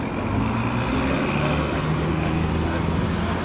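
A steady low engine drone from a passing vehicle, with people talking quietly.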